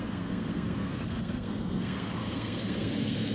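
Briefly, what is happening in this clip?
Boeing 777-300ER's GE90 jet engines running as the airliner taxis: a steady rumble with a high, even whine.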